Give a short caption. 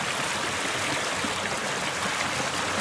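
Small rocky creek rushing and splashing between snow-covered boulders, a steady hiss of flowing water.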